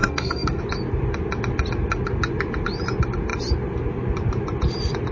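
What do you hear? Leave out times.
Baby killdeer chicks peeping.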